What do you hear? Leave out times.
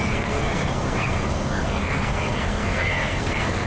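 A flock of birds calling: many short, chattering calls overlapping one another, with a steady low hum underneath.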